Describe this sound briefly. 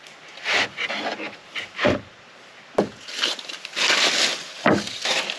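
Freshly sawn poplar boards being stacked by hand, sliding and scraping as they are pushed onto the pile. Sharp wooden knocks come at irregular intervals as boards and spacer strips are set down against each other.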